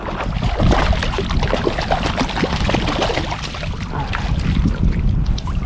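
Hooked shad thrashing and splashing at the surface beside a kayak, in many short irregular splashes over a low rumble of wind on the microphone.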